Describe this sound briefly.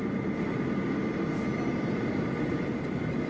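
Cabin noise of a Boeing 737-800 on approach, heard from a window seat beside the wing and CFM56-7B engine: a loud, steady rush of air and engine with several steady whining tones held at constant pitch.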